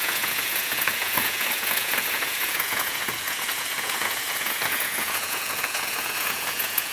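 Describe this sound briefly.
A heavy hailstorm mixed with rain: a steady hiss thick with small clicking impacts of hailstones on the bus shelter roof and the pavement.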